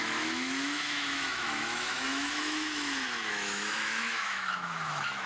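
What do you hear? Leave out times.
Drift cars sliding at full throttle: engines revving up and down as the throttle is worked through the slides, with tyre squeal and skidding on the tarmac.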